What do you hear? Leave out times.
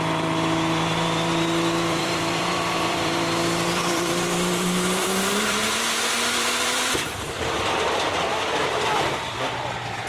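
Diesel pickup truck engine run flat out on a chassis dyno.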